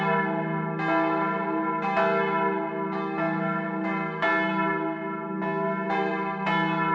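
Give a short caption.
Bronze church bells, cast in 1951 by the Otto foundry, ringing in the tower, heard close up among the bells, with a steady low hum under the strikes.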